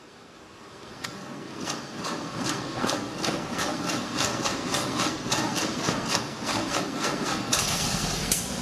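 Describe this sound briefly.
Porsche 550 Spyder's air-cooled flat-four engine being started.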